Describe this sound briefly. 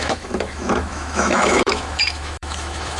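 Pipe wrench turning the starter clutch off the crankshaft of a 3.5 hp Briggs & Stratton engine: scattered metal clicks and ratcheting.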